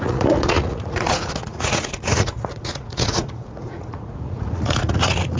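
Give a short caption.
Velcro strips on a pop-up camper's canvas door being pulled apart.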